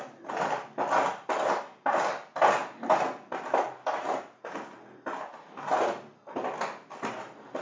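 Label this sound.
pig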